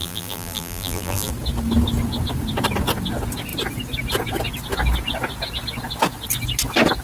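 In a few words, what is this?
hand tools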